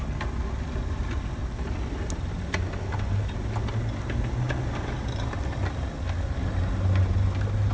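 Brass HO-scale D&RGW 4-6-6-4 Challenger model locomotive running on track: a steady low hum from its motor and spur-gear drive, which gives a slight gear noise, with irregular light clicks from the wheels on the rails. The hum swells a little about halfway through and again near the end.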